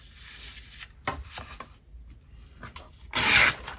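Paper being handled over a cutting mat: light rustling, a small knock about a second in, then a loud half-second rip near the end as a printed paper piece is torn along a ruler.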